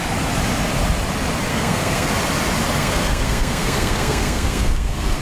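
Sea surf washing and breaking over shoreline rocks below a rock arch, with wind buffeting the microphone in gusts, hardest about five seconds in.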